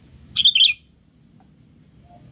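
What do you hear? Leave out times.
Sooty-headed bulbul giving two short bursts of quick, bright chirps.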